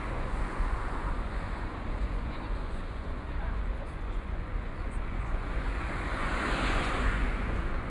Hongkou District, Shanghai - soundwalk
Walking on the road, Binaural recording, Zoom H6+ Soundman OKM II